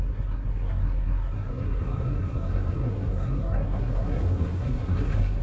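Cat 390F excavator heard from inside the cab: its Cat C18 diesel engine running steadily under load, with a rising hydraulic whine as the full bucket swings, and a brief clatter near the end as blasted rock starts dropping into the dump truck's bed.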